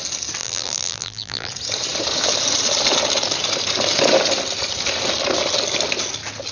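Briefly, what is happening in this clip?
Toy log truck's plastic wheels rolling and grinding over gritty, gravelly dirt: a hissing crunch that stops briefly several times as the truck moves in spurts.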